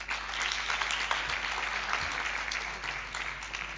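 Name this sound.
applause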